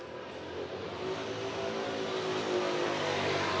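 Motor scooter engine approaching and passing close by, growing steadily louder over about three seconds.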